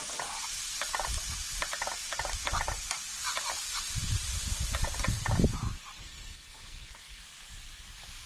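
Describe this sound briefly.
Grated carrots sizzling as they fry in a small pan on a portable gas camping stove, with a utensil scraping and clinking against the pan as the sauce is stirred.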